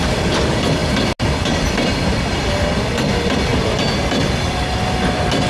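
BCNA covered freight wagons and the brake van rolling past on broad-gauge track: a steady rumble with an uneven run of clicks as the wheels cross the rail joints. A faint, thin squeal from the wheels comes in during the last couple of seconds.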